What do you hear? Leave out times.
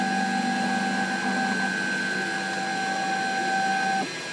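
NEMA 23 stepper motor whining with a steady pitch as it turns a direct-drive actuator shaft. It runs in bursts.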